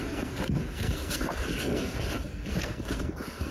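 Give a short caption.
Tabby cat purring steadily.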